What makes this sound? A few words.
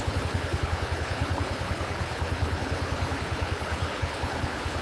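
motor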